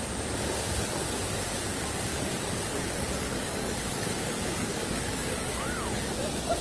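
A heavy torrent of water pours steadily out of the back of a plastic-lined truck bed and splashes onto the ground as the makeshift truck pool drains.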